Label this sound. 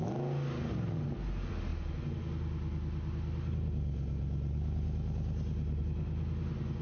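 car exhaust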